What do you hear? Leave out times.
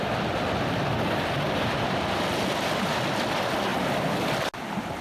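Small sea waves washing up the shore in foam.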